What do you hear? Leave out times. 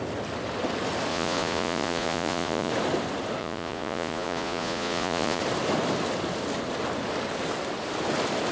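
Motorboats running through rough inlet water: rushing spray and waves with wind on the microphone, over a steady engine hum.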